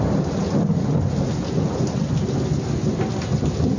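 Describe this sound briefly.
Steady rain falling.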